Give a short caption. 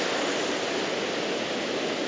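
Ocean surf breaking and washing up a sandy beach, a steady rush of water noise.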